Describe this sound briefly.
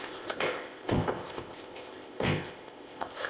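A handful of irregular clunks and knocks, about six in all, from a car door being handled.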